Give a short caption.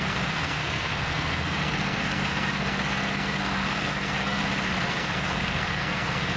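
LEGO radial six-cylinder vacuum engine running on suction from a vacuum cleaner: a steady rush of air with a low hum that wavers slightly in pitch.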